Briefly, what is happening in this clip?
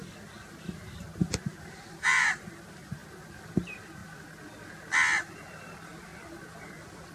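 House crow cawing.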